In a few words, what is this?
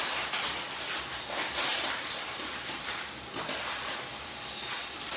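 plastic packet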